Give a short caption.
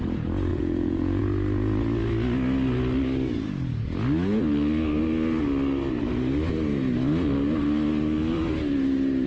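2019 Husqvarna FC350's 350 cc four-stroke single-cylinder engine pulling hard under throttle.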